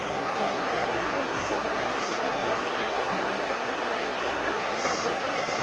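Shallow mountain stream rushing steadily over stones.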